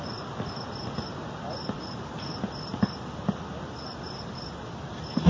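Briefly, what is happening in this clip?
Crickets chirping in an even, repeating rhythm of short high pulses.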